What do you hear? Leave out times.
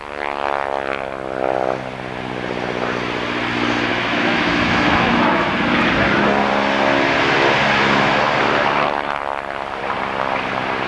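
Single-engine propeller aerobatic plane's engine droning steadily as it flies its display.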